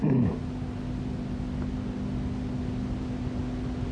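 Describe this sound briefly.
Steady hum and hiss of an old film soundtrack.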